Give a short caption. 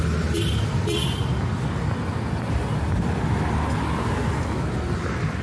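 Road traffic going by with a steady engine rumble.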